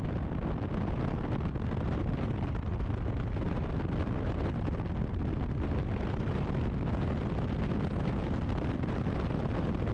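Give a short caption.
Steady, loud wind rumble on a camera microphone riding on a moving vehicle, mixed with road noise.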